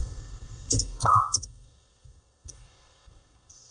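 A dull thump right at the start, then a quick run of three or four sharp clicks and knocks about a second in, the loudest with a short ringing tail.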